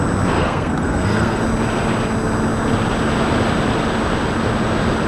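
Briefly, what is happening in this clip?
Bixler 2 RC plane in flight, heard from its onboard camera: heavy wind rush over the microphone with the steady hum of the Turnigy D2826 1400kv brushless motor and 8x5 pusher propeller.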